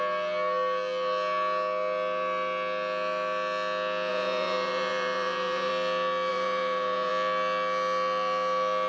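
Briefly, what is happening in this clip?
Federal Signal Thunderbolt 1000T outdoor warning siren sounding its steady alert.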